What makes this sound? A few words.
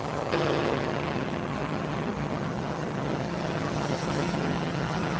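traffic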